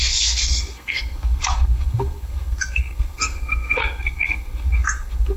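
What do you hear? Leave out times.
A person chewing a mouthful of burger close to the microphone: irregular small wet clicks and crunches, spread unevenly through the chewing, over a faint steady low hum.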